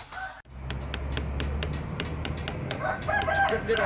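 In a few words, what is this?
rooster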